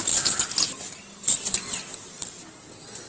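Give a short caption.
Onion being sliced by hand against a boti's fixed curved blade.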